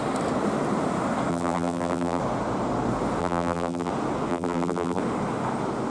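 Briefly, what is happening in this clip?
Steady road traffic noise: cars passing on a multi-lane road, an even rushing of tyres and engines.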